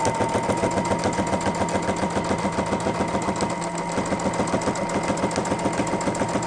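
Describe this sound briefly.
Domestic sewing machine stitching a curved shape through a quilt sandwich during ruler-work quilting, guided along an acrylic template.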